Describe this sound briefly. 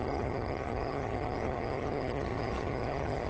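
EMD GP9 and GP18 diesel-electric locomotives, each a 16-cylinder 567 engine, running under load as they pull a freight train past.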